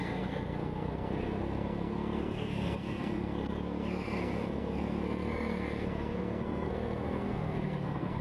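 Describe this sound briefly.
Go-kart engine heard from on board the kart, revving up and down as it is driven hard around the track, with the tyres squealing briefly several times through the corners.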